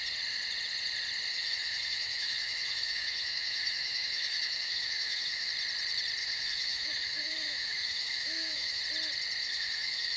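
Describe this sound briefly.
Steady chorus of night insects, several shrill high whines with a fast pulsing buzz above them. Faint low hoots, likely an owl, come a few at a time.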